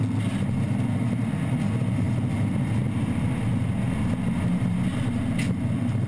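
Subaru rally car's flat-four engine running hard under steady load, heard from inside the cabin.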